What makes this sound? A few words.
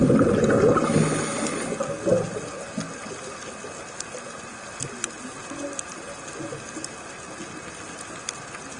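scuba bubbles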